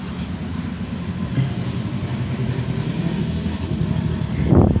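Low rumble of close camera handling and rustling grass as a hand reaches into a hollow under a fallen tree trunk, with a short, louder thump near the end.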